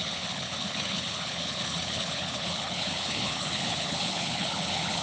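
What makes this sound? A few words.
combine harvester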